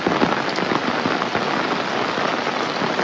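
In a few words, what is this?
rain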